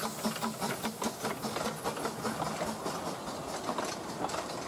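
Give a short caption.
A small narrow-gauge 0-4-0 steam tank locomotive passes close by with its train.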